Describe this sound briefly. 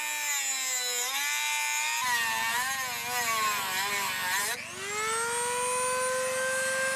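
Dremel rotary tool with a cut-off wheel grinding into a broken disc padlock.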